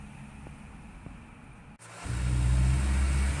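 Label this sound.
engine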